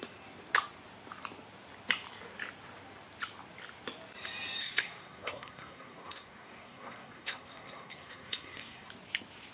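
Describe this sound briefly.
A person biting and chewing cooked duck: irregular wet mouth smacks and clicks.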